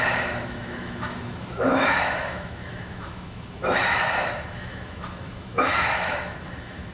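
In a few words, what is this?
breathing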